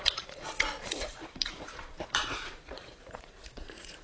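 Close-miked eating sounds: wet chewing with many sharp mouth clicks and smacks, from a person eating with her hands. Fingers rub and pick at food on a plastic tray.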